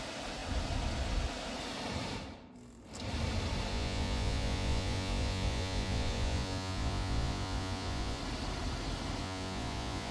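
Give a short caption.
Hyundai Sonata's climate-control blower fan running hard, a steady rush of air with a low rumble underneath.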